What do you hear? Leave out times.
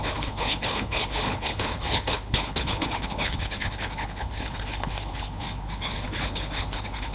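A paper blending stump rubbed over pastel pencil on Pastelmat paper in quick, repeated strokes, blending a base layer smooth.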